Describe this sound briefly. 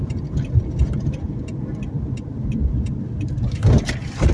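Car road and engine noise heard from inside the cabin.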